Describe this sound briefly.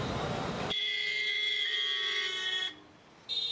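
Road convoy of cars and motorcycles with an escort siren wailing up and down over traffic noise.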